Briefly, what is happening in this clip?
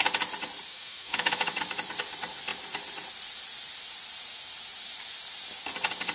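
Low-pressure compressed air hissing steadily out of leaks around the loose steam feed pipe of a 1950 Fleischmann toy steam engine.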